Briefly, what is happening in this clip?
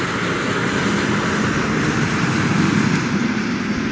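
Steady wind noise on the microphone, with a faint steady hum underneath.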